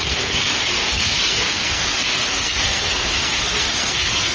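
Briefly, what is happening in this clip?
Steady heavy rain, an even hiss with no let-up.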